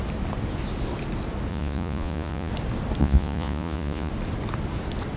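Small long-haired dog licking bare skin: faint, wet clicking and smacking of its tongue, with two soft knocks a little over three seconds in.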